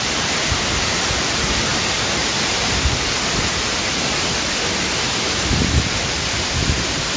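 Steady, even rush of a tall waterfall, the Queda do Meu Deus, pouring down a rock face into its pool. A couple of brief low thumps come about five and a half and six and a half seconds in.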